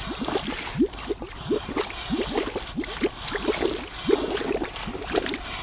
wasserorchester, blubber wanne
H2Orchester des Mobilen Musik Museums - Instrument Blubber Wanne - temporärer Standort - VW Autostadt
weitere Informationen unter